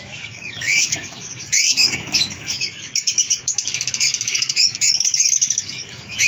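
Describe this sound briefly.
A flock of rosy-faced (peach-faced) lovebirds chattering: a constant din of rapid, shrill chirps from many birds at once, with the flutter of wings as some fly between perches.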